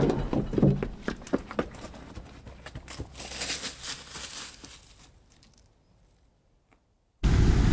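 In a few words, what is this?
footsteps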